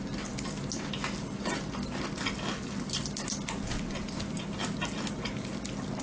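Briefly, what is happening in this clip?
Carbonated popping candy crackling in the mouth as fried chicken sprinkled with it is eaten: faint, irregular tiny pops, over a faint steady hum.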